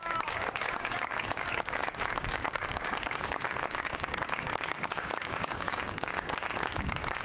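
Many people clapping their hands together, a dense, steady patter of claps.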